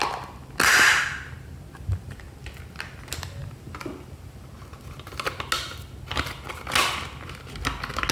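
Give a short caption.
Plastic toy containers being handled and snapped open.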